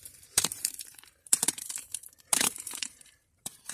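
Rock hammer's pick striking and scraping into pebbly red clay and gravel, about four sharp strikes roughly a second apart, with small stones clinking and crumbling loose between them.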